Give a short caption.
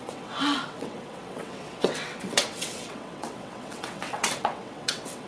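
A woman's heavy, strained breaths and a short groan.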